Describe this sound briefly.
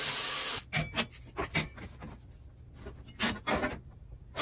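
Thin sheet steel being handled and bent on a steel welding table: scattered scrapes, clinks and taps of metal on metal.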